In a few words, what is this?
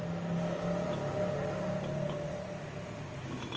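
vehicle engine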